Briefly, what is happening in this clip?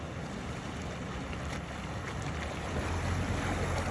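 Mercedes-Benz ML320 (W163) SUV wading through a rocky creek: water rushing and splashing around its wheels over the steady sound of the flowing stream, with the low hum of its V6 engine.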